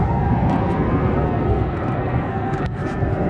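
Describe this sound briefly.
Steady hum of passing road traffic, with a few light clicks and taps scattered through it.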